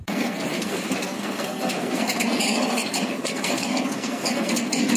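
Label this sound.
tractor engine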